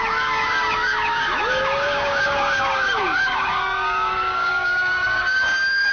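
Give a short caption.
Several fire-truck sirens sounding at once, close and very loud.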